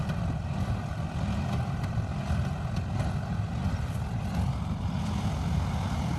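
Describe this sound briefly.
Tractor-mounted combine harvester on a John Deere 5405 4WD tractor, its diesel engine running steadily as a low rumble while it works through the paddy.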